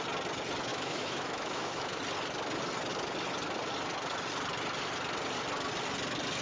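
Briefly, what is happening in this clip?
Engine of a motorized outrigger boat (bangka) running steadily and loudly at cruising speed, heard from on board, with a continuous rush of noise underneath.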